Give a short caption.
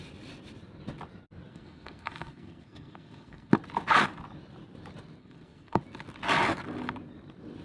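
Hands scooping, squeezing and crumbling dry red dirt in a tub: a steady gritty rustle broken by irregular louder crunches.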